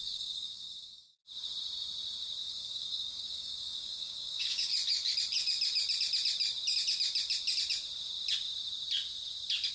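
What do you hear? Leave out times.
Outdoor insect drone, steady and high-pitched, under bird calls.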